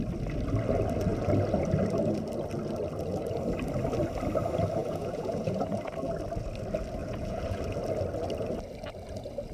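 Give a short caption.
Underwater sound of scuba divers' exhaled bubbles from their regulators, a dull, muffled bubbling that swells and fades in slow waves with each breath.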